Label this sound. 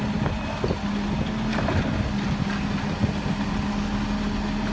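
garbage truck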